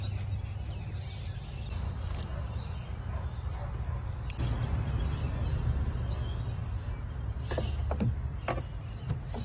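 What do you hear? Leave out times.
Scattered light clicks and knocks of gloved hands working the plastic parts at the back of a 2005 Audi A3's headlight in the engine bay, over a low steady outdoor rumble.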